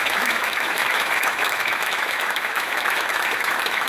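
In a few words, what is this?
applause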